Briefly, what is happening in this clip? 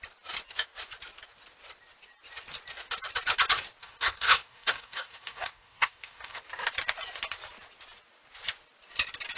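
Small plastic and metal clicks, scrapes and rattles, irregular and mostly light, as gloved hands fit a transmission cooler against a radiator and push its plastic zip-tie-style mounting pins through.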